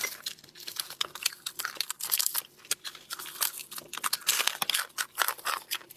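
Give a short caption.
Crispy fried fish coated in chili powder being torn apart by hand, bitten and chewed, with dense, irregular sharp crunches and crackles throughout.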